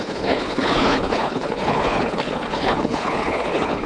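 Trek Rail 7 electric mountain bike being ridden on a trail: tyre rolling noise and the bike rattling over bumps, with wind buffeting the action camera's microphone.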